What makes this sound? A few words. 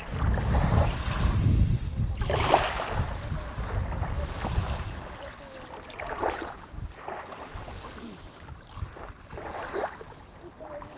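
sea waves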